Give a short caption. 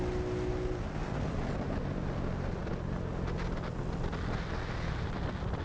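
Honda Ruckus scooter's GY6 single-cylinder engine running under way, over a constant low hum and wind on the microphone.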